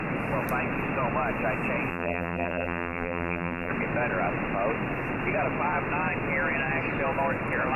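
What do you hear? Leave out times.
Receive audio from a FlexRadio on 40-metre single sideband: steady band noise cut off sharply above about 3 kHz, with a weak station's voice faint under the hiss.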